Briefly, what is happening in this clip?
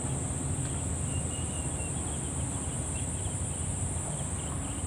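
Steady high-pitched insect chorus, a continuous drone, over a low rumble.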